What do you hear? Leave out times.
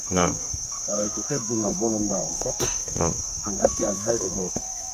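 A steady, unbroken high-pitched chorus of insects trilling, with a man talking over it almost without pause.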